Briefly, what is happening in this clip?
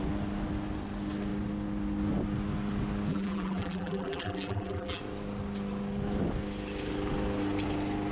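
Lawn mower engine starting up.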